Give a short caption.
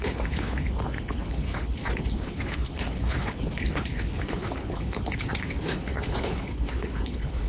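A cat eating wet cat food from a plate, close up: soft, quick, irregular wet chewing and smacking clicks.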